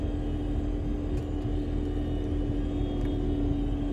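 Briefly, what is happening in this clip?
Cab noise of a John Deere R4023 self-propelled sprayer on the move: a steady, loud low rumble of the engine and driveline.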